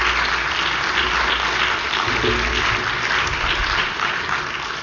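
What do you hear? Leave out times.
Audience applauding.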